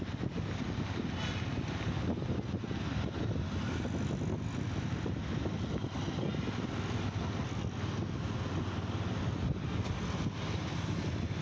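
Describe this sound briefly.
Steady low rumble of a moving road vehicle with wind buffeting the microphone.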